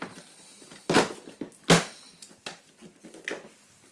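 A series of knocks and clatters from small objects being picked up, moved and set down on a tabletop. The loudest comes about two seconds in.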